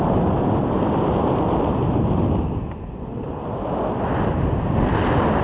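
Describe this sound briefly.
Rushing airflow buffeting the action camera's microphone in paraglider flight.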